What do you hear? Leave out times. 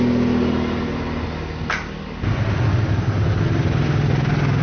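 Small petrol generator engine running steadily.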